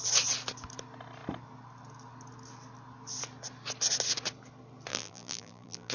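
Short scratchy rustles close to the microphone, about six of them at uneven intervals, over a steady low electrical hum.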